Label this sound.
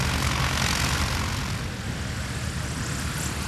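propeller airplane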